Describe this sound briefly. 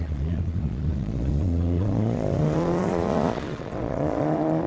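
Subaru Forester's flat-four engine accelerating hard.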